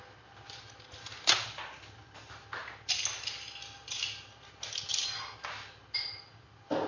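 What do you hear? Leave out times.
Wood-handled screwdrivers being picked up and handled: scattered light clicks and knocks.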